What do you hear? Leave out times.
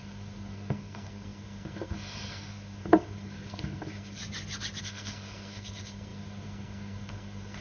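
Hands rubbing and rolling Play-Doh, palm against palm and on the tabletop: faint hissy rubbing strokes in several short spells, with a few light taps against the table. A steady low electrical hum lies underneath.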